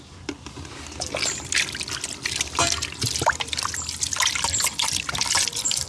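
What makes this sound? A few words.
rooster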